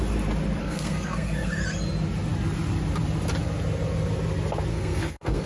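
A steady low mechanical hum with a few faint clicks and knocks. It cuts out abruptly for an instant near the end.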